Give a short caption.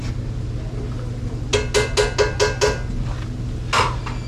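A metal utensil tapping and scraping in a skillet of ground beef as it is drained into a strainer in the sink, over a steady low hum.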